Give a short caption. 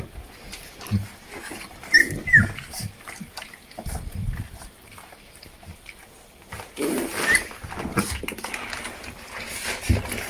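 Three-week-old Rhodesian Ridgeback puppies nursing from their mother: faint scattered clicks and shuffling, with a few short high squeaks from the puppies.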